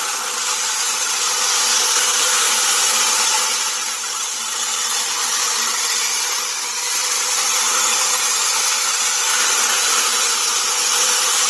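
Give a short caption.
Wooden rain disc being tilted in the hands.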